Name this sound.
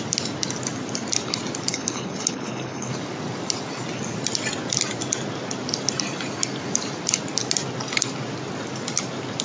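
clicks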